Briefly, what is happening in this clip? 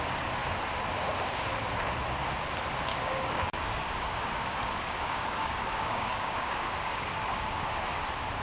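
Street traffic and idling vehicles.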